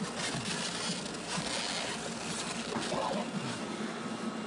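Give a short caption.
Handling noise of cardboard lobster shipping boxes and dividers: a few sharp clicks and knocks with rustling.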